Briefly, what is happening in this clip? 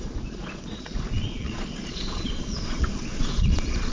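Footsteps on a sandy dirt trail.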